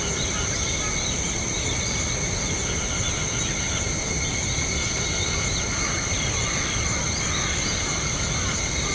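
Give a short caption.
Steady outdoor nature ambience: a continuous high insect chorus.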